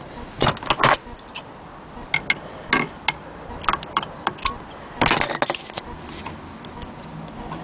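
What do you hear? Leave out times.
Irregular metallic clicks and clatter from an antique Victorian hand-crank sewing machine being handled.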